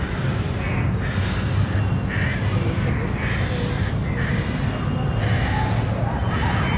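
A bird cawing over and over, a short harsh call roughly every half second to second, over a steady low background rumble.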